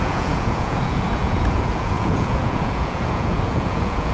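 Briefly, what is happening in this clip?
Street traffic of cars and motorbikes heard from a moving bicycle, with steady wind rumble on the camera microphone.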